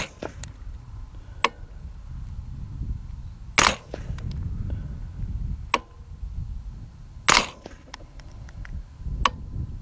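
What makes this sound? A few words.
suppressed rifle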